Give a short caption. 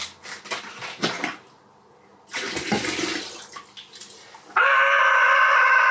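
Kveik yeast starter sloshing and splashing as it is swirled and poured from a glass flask into a fermenter bucket of wort.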